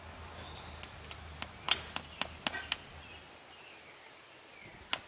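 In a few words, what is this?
horse hoof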